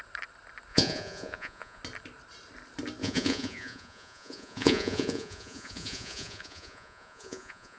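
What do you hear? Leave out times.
Halved plums tipped from a stainless steel bowl into a large stainless steel pot: wet fruit slides and tumbles onto the metal, with a few sharp metal knocks as the bowl hits the pot.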